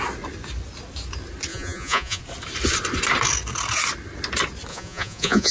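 Photobook pages being turned and handled: a few brief, faint paper rustles and crinkles, the loudest a little past the middle.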